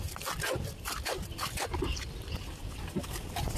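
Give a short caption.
Footsteps of a man walking in sandals while carrying a bucket.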